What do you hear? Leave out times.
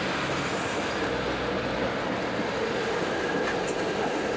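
Vintage electric streetcars running along street track: the rumble of steel wheels on the rails, mixed with street traffic.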